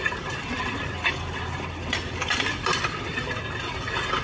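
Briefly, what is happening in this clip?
Weighted sled, loaded to 300 lb, dragged over wet asphalt.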